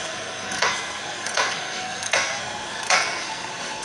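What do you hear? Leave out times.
Hand ratchet clicking as the shipping caging bolts on a Solo self-adjusting clutch are tightened down.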